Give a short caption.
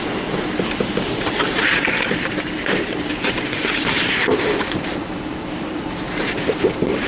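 A clear plastic 4x6 inch badge holder and a paper insert handled by hand: the plastic crinkling as it is flexed open and the card rustling as it slides in.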